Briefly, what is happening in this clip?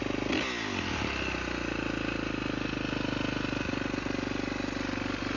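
2020 Kawasaki KX450's single-cylinder four-stroke engine running on its newly installed battery, idling steadily.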